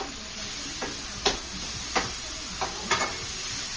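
Garlic and green onion frying in a pan on a gas stove over turned-up heat, a steady sizzle. A utensil clicks sharply against the pan about three times as it is stirred.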